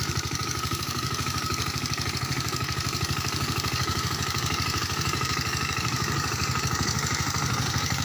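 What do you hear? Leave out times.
Two-wheel power tiller's single-cylinder diesel engine running steadily with a fast, even chugging.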